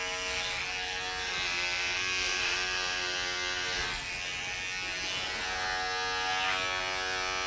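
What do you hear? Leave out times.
Cordless electric hair clipper buzzing as it cuts hair.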